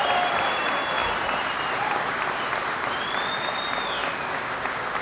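Audience applauding steadily, the clapping slowly easing off.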